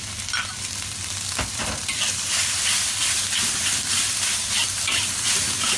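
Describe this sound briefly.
Fried rice with diced chicken thigh and egg stir-frying in a hot wok.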